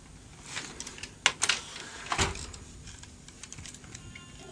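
Scattered light clicks and knocks of hands handling equipment on a workbench, with one heavier knock about two and a half seconds in.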